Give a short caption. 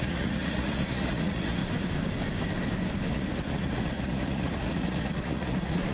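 Covered hopper cars of a grain train rolling past: a steady noise of steel wheels running on the rails.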